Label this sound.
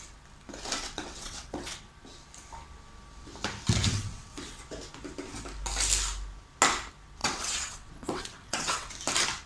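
spoon stirring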